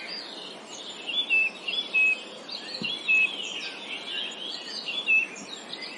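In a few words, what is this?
birds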